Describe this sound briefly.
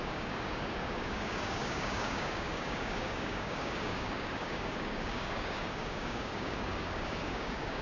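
Water rushing and splashing along a sailboat's hull as it moves through the sea, with some wind.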